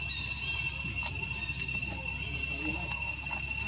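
Insects trilling steadily in one unbroken high-pitched note, over a low hum with a few faint clicks.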